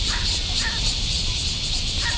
虎頭山環保公園, Taoyuan City - In the mountains of the park
In the mountains of the park, Traffic sound, Cicada sound, Dog